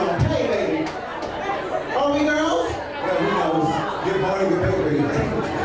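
Speech: a performer talking into a handheld microphone, with overlapping chatter in a large room.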